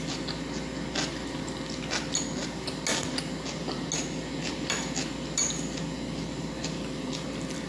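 Metal fork clinking and tapping against a glass bowl: light, scattered clicks about once a second, the sharpest a little after two and a half seconds in.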